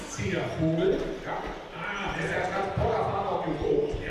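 Indistinct talking, with scattered short low knocks.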